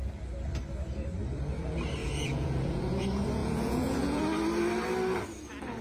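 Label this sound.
race car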